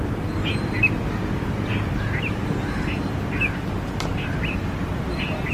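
A bird chirping again and again in short calls, roughly two a second, over a steady low background noise, with one sharp click about three and a half seconds in.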